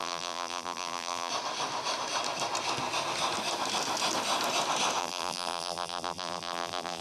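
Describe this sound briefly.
DCC sound decoder in a Hornby LNER W1 'Hush Hush' model locomotive playing quick, even steam-exhaust beats through its speaker as the train runs past, mixed with wheel noise on the track.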